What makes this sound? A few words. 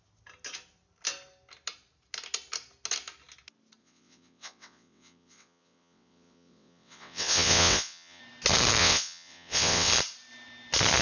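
welder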